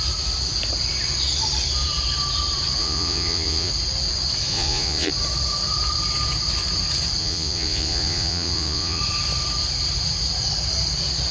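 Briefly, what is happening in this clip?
Steady, high-pitched drone of insects calling in the forest, over a low rumble. Faint short whistled calls come now and then.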